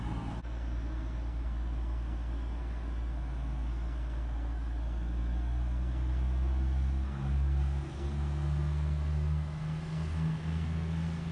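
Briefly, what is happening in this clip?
Diesel engines of a Class 222 Meridian multiple unit running as the train moves slowly along the platform, a steady low drone.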